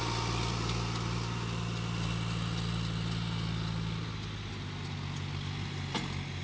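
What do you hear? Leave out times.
John Deere tractor's diesel engine running steadily under load while pulling a rotary tiller through wet field soil.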